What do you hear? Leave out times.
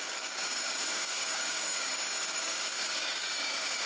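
Benchtop table saw running with a steady high motor whine while oak board is cut into 3-inch strips.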